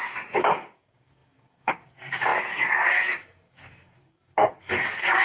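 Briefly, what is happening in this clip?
Wooden Krenov-style smoothing plane with a high-angle (50°, York pitch) blade shaving a board.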